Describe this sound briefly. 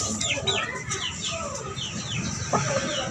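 Chickens clucking.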